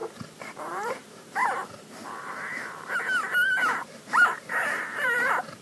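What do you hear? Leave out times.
Puppies whining and whimpering.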